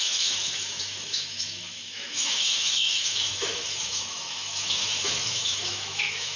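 Hand mixing sliced potatoes into wet pakora batter in a steel bowl: an uneven, wet, sloshing rustle that grows louder about two and a half seconds in.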